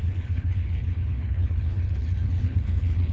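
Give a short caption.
Diesel freight locomotives of a CSX train approaching under power, their engines giving a deep, steady rumble that grows steadily louder as the units close in and pass.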